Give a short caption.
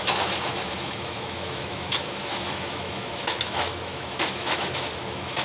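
Twisted glutinous-rice doughnuts sizzling and bubbling in a deep fryer of hot oil.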